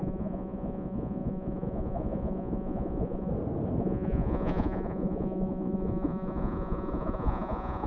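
Whitewater rapids rushing loudly right at a kayak's action camera. About halfway through, water splashes over the camera and hull, and the rush then grows louder and fuller as the kayak runs into the white water.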